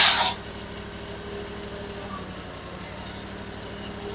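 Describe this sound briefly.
Mini articulating wheel loader's engine running steadily.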